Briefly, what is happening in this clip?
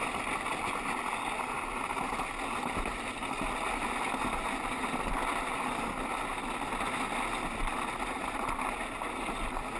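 Alpine-slide sled running down the track: a steady rushing scrape with scattered clicks and knocks.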